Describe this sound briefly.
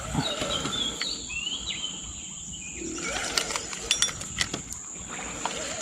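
Outdoor nature ambience: a steady high-pitched drone, typical of insects.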